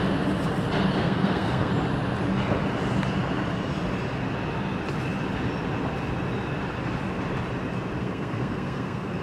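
An R142 subway car rolling along a station platform, heard from inside the car: steady rumble of wheels on rail that eases off as the train slows, with a faint high whine from about two seconds in.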